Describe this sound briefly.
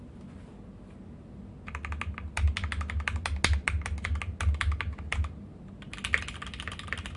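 Typing on an Eclipse FRL mechanical keyboard with a POM plate and Mekanisk Ultramarine switches: a fast, continuous clatter of keystrokes.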